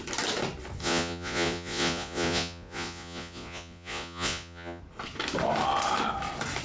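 A paper envelope being opened by hand: a run of crisp crackles and tears as the paper is pulled apart and rustled. About five and a half seconds in, a short rising vocal sound from the man.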